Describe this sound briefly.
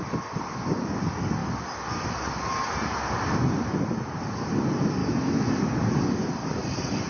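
Steam locomotive running with its train as it approaches: a steady working rumble of exhaust and running gear.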